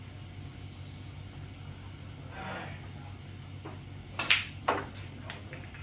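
Snooker shot: two sharp clicks about half a second apart, the cue striking the cue ball and the cue ball hitting an object ball, followed by a few lighter ball knocks, over a steady low hum.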